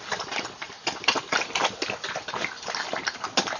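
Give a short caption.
Pigs eating wet feed (slop) from a trough: a dense, unbroken stream of wet chomping, smacking and slurping.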